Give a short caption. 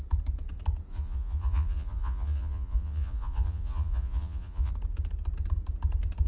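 Continuous typing on an M1 MacBook Air's built-in scissor-switch Magic Keyboard: a rapid, unbroken run of key taps.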